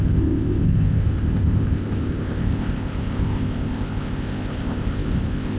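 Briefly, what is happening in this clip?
Road traffic on a wet street in the rain.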